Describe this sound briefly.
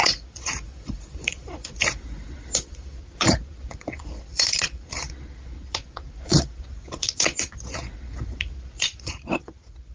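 Clear crunch slime being poked and pressed with fingers, giving irregular sharp clicks and crunchy pops, some louder than others.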